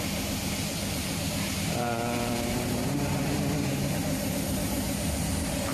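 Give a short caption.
Air spray gun hissing steadily as black paint is sprayed onto a car fender, over a steady low hum.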